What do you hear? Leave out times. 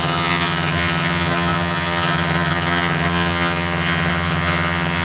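Small boat's engine running steadily underway, with a dense mechanical knocking rhythm.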